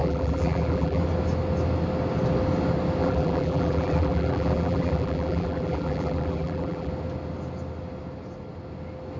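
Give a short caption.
Cabin noise inside an Airbus A321-211 in flight: the steady roar of airflow and its two CFM56-5B engines heard from a seat over the wing, with a constant tone running through it and a low hum beneath.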